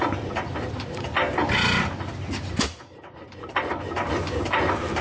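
1908 Sta-Rite 4.5-horsepower stationary gas engine running very slowly, a pop from each firing coming about once a second, with one sharper crack near the middle.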